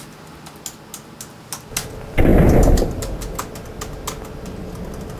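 Light clicking of typing on a laptop keyboard. About two seconds in, a sudden loud low boom comes in and fades away over a second or so, leaving a faint low hum.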